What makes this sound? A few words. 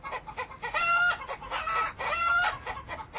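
chicken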